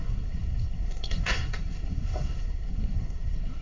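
Steady low room rumble with a few light clicks and clinks of small objects being handled at a table, the sharpest about one and a half seconds in.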